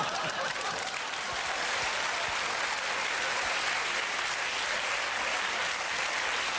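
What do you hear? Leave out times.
Studio audience applauding steadily for a long stretch.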